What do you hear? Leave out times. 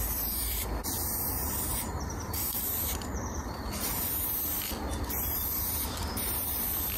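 Aerosol spray paint can hissing in repeated short strokes as paint lines are sprayed on a wall.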